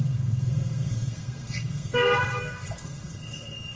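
A motor vehicle's engine rumbling and fading away as it passes, then a short horn toot a little over one and a half seconds in.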